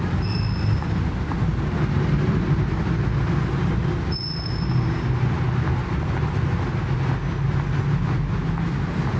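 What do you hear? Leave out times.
Busy city street traffic.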